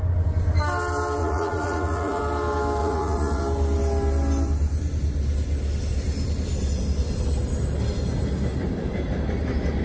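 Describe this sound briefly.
Norfolk Southern SD40-2 freight locomotive's horn blowing for a grade crossing.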